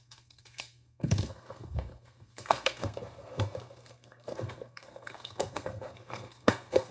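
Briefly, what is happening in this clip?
Cardboard blaster box of trading cards being torn open by hand, with crinkling from the foil card packs inside.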